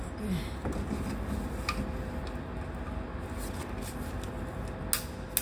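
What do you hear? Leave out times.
Metal tools and parts being handled during engine work: scattered light metallic clicks and clinks.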